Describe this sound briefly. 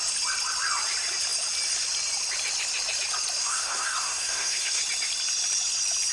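Rainforest ambience: a brook trickling steadily.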